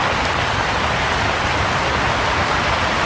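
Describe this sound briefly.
Soft rain falling steadily on a pond's surface and the foliage around it: an even hiss of countless drops, with no change or break.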